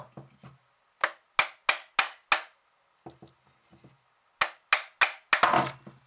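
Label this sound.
hammering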